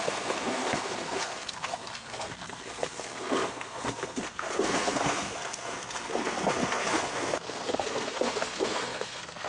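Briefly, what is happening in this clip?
Water splashing and sloshing in a round galvanized stock tank as a white tiger thrashes and plays in it. The splashing comes in repeated bursts.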